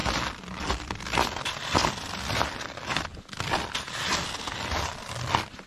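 Footsteps crunching in snow at a walking pace, one crisp crunch roughly every half second to second.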